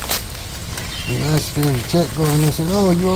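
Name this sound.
voice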